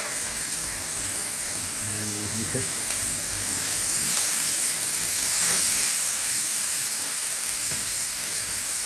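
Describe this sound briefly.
Beef steaks sizzling and frying on hot iron sizzle plates over gas burners, with butter melting on top.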